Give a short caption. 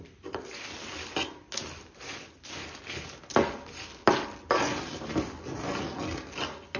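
Wooden spatula stirring and scraping dried chiles as they toast on a comal: a dry rustling and scraping with sharp crackly strokes.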